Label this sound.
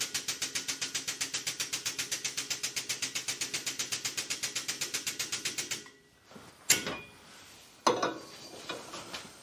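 hydraulic press pump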